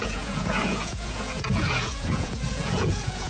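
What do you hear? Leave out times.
Sliced onions browning in oil in a large aluminium cooking pot over a wood fire, stirred with a long metal ladle. Irregular scrapes and knocks of the ladle against the pot come over a steady sizzle.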